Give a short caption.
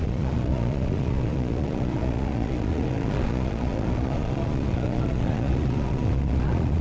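Shopping-mall background: indistinct voices over a steady low hum, with no single event standing out.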